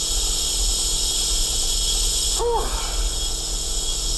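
Steady, high-pitched insect chorus, dense and continuous, with a short rising-then-falling tone about two and a half seconds in.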